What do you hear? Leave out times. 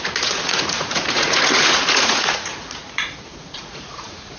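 Plastic snack bag of Candy Pop popcorn crinkling and rustling as hands rummage in it for pieces.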